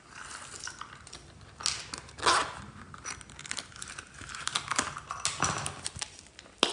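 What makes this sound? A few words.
plastic packaging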